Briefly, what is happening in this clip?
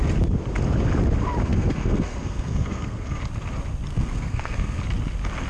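Heavy wind buffeting on the camera microphone over the rumble of mountain-bike tyres rolling fast on a gravel trail.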